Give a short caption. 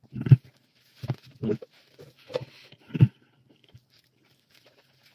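A man chewing a mouthful of sandwich: irregular mouth smacks and clicks.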